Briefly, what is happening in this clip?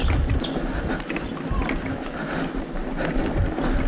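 Mountain bike being ridden over a rough dirt trail: tyres crunching and the bike knocking and rattling irregularly over bumps, with short low thumps of wind on the microphone.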